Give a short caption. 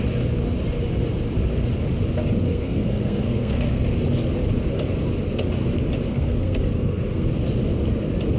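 Riding a bicycle over paving stones: a steady low rumble of wind on the microphone and tyre noise.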